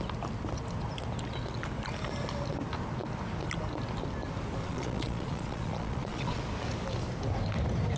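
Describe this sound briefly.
Mukbang eating sounds: metal forks clicking and scraping on ceramic plates, with chewing picked up close by a clip-on microphone.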